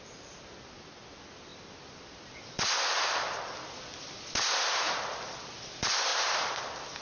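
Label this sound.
pistol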